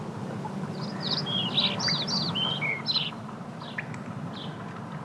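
Small birds chirping: a quick run of short, falling notes about half a second in, then a few scattered calls, over a steady low background noise.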